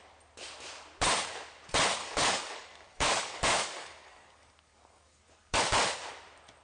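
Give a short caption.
Pistol shots fired in rapid pairs, two to a target, in a long string of fire.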